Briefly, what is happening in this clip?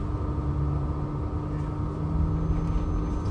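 Adtranz GT6N low-floor tram running.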